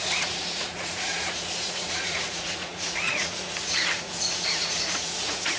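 Cordless drill-driver run in short trigger pulls, each a brief whine that rises and falls in pitch, running down transmission oil pan bolts, with a few sharp clicks of the socket on the bolts.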